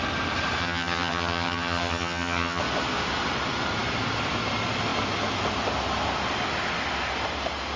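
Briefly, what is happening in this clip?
Lead diesel-electric locomotives of a loaded coal train passing close by, engines running with a low drone and a whine that slowly falls in pitch.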